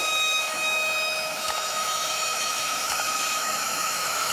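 CNC router spindle running steadily while its cutter mills a recessed panel groove into a wooden door: a steady high whine of several held tones over an even hiss.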